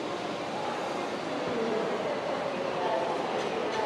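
Ambience of a large indoor exhibit hall: a steady background hiss and hum with distant, indistinct visitor voices.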